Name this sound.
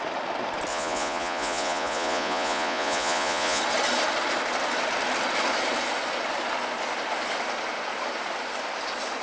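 train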